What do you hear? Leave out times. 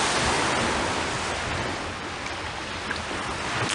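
Small waves washing onto a shingle beach, with wind on the microphone.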